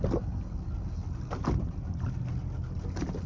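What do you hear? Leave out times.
Boat engine running under way at sea, a steady low rumble with water rushing past the hull and a few sharp splashes as it meets the waves.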